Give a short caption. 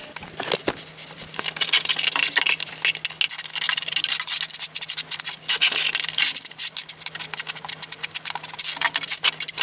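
Rapid, sped-up scraping and clicking of a notched trowel spreading thinset mortar over a concrete shower floor, over a faint steady hum.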